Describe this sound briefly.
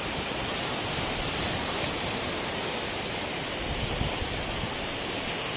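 Sea surf: small waves breaking and washing up the shallows of a sandy beach, a steady rush without let-up.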